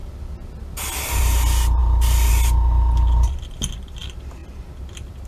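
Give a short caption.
Airbrush spraying metallic purple paint onto a lure.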